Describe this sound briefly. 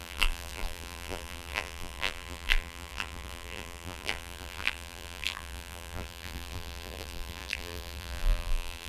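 Slices of beef sizzling steadily on a ridged grill pan over a mini brazier.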